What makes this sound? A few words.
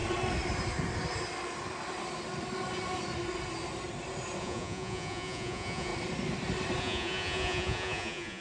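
freight train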